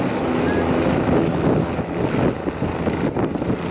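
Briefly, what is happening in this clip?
Helicopter coming in to land on a pier helipad, its rotor heard at a distance under heavy wind noise on the microphone.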